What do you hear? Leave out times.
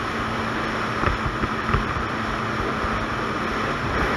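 Ski-Doo Expedition 900 ACE snowmobile cruising at a steady speed, its three-cylinder four-stroke engine a steady drone under heavy wind rush on the microphone. A few short thumps come through.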